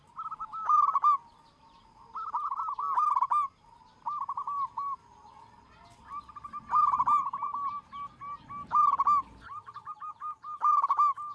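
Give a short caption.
Zebra dove (perkutut) singing.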